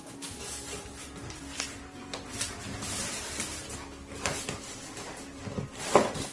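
Dog working at a small cardboard box with its mouth and nose: scattered scrapes and rubs of cardboard, the loudest a little over halfway through and near the end.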